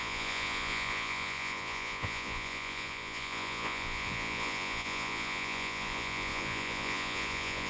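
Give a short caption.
Rushing whitewater of a river rapid heard from a kayak in the current, with a few sharp knocks or splashes from the paddle and hull.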